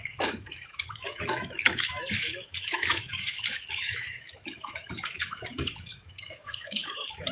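Lake water splashing and sloshing in quick, irregular strokes as a pedal boat's paddle wheels churn through it.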